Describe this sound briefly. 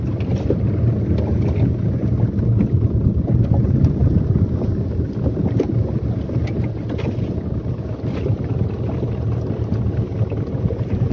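Yamaha 15 hp outboard motor running as the boat trolls through choppy water.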